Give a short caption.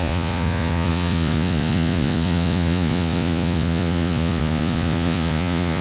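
Light aircraft's piston engine and propeller droning steadily, heard from inside the cockpit with a rush of air.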